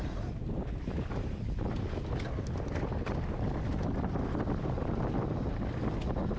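Wind buffeting the microphone and tyres rumbling over a dirt trail as an e-mountain bike rides fast downhill, with scattered clicks and rattles from the bike over the bumps.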